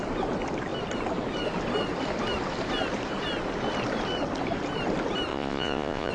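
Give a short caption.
Steady rushing outdoor noise that swells now and then.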